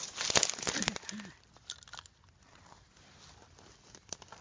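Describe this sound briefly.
Footsteps crunching through dry leaves, twigs and brush.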